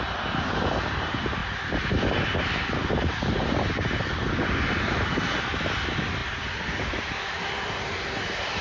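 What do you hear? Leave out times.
Airbus A330 turbofan engines at taxi power.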